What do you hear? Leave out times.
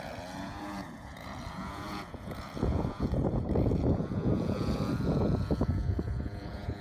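Single-cylinder two-stroke gas engine (DA-60) of a large radio-controlled Extra 300 aerobatic plane flying overhead.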